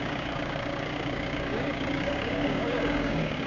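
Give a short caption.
A vehicle engine idling steadily close by, under the scattered talk of a crowd of men.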